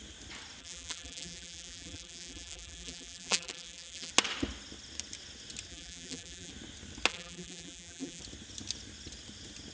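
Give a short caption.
Small open wood fire crackling, with irregular sharp pops, over a steady high chirring of crickets.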